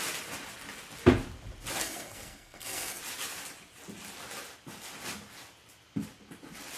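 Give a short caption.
Trading card pack wrappers being crinkled and torn open.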